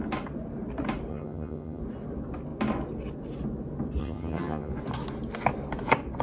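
Close-up crunching and crackling of chunks of starch being chewed, with a few sharper clicks a little after halfway through.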